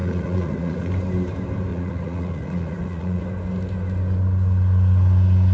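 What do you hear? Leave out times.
Ryobi 40-volt battery-powered self-propelled lawn mower running while cutting grass: a steady electric-motor and blade hum with a low, even tone.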